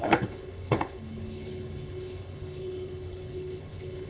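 Plastic seed-sprouter trays being stacked back together: two light plastic clicks about half a second apart as one tray is set down onto another.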